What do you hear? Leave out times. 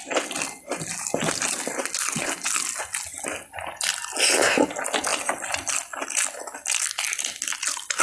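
Close-miked eating: repeated crunching and chewing in an irregular stream, with wet sounds of fingers mixing rice and dal on a metal plate.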